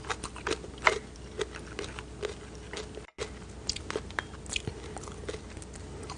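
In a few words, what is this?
chewing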